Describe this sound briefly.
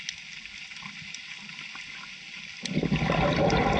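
Scuba diver breathing through a regulator underwater.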